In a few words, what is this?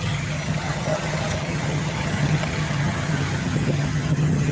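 wind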